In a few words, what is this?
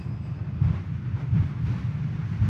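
altar bell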